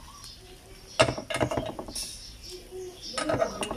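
A metal utensil clinking and scraping against the cups of an electric takoyaki-style pan as baked quail eggs are lifted out. There are two short runs of clinks, about a second in and again about three and a half seconds in.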